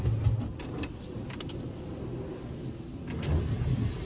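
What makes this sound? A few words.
rumble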